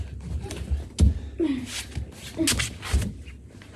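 A few scattered thuds on carpeted stairs, the loudest about a second in, with brief children's voice sounds between them.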